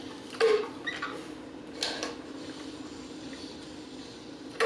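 A person gulping water from a large insulated bottle, with three loud swallows about half a second in, around two seconds in and near the end, over a faint steady hum.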